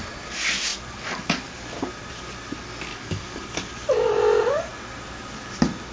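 A young kitten gives one short, yowling growl of under a second, a little past the middle, the warning sound of a kitten guarding a toy from its littermate. Scattered light taps and knocks of paws and the toy on a wooden floor come before and after it, with a sharper knock near the end.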